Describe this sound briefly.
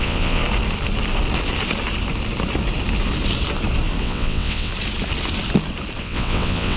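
Nukeproof Mega enduro mountain bike descending a dirt forest trail: tyre noise over the ground under a steady rush of wind on the microphone.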